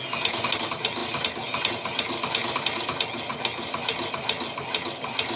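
Hand-crank cobbler sewing machine driven by a domestic sewing-machine motor through a lawnmower pulley, running loud with a steady, rapid ticking clatter from its mechanism.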